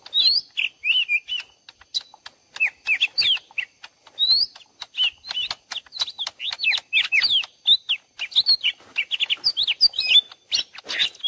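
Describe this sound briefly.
Lesser green leafbirds (cucak ijo mini) calling back and forth in a fast, dense stream of sharp chirps and short whistled notes, two birds answering each other as if fighting: an agitated territorial exchange used as a trapping lure.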